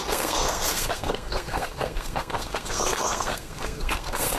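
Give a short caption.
Close-miked eating sounds: wet chewing, smacking and slurping of noodles and food, with many short irregular clicks and crackles.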